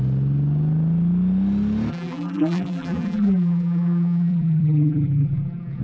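Turbocharged BMW M54 straight-six accelerating: the revs climb for about three seconds, then drop quickly with a brief hiss. The engine then runs at steadier, lower revs and falls off again near the end.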